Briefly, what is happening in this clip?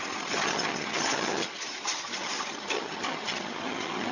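Heil Python automated side-loader garbage truck working: the lift arm cycles carts and the diesel engine runs, with several sharp bursts mid-way.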